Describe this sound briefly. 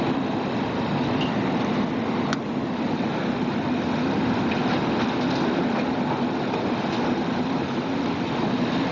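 A tornado's wind roaring at close range: a loud, steady, unbroken rumble with no let-up.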